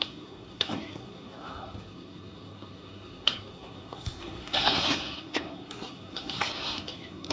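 Metal spoon clinking and scraping against a ceramic bowl and platter as soft cream is scooped and spread: a few sharp clicks, then several short scrapes.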